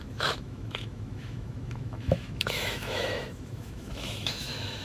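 A man crying quietly without words: a sharp sniff at the start and a couple more short sniffs, then two long breaths out.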